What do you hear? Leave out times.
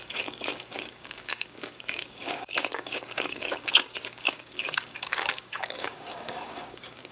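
Close-miked biting and chewing of pepperoni cheese pizza, the crust crunching in a dense run of small irregular crackles.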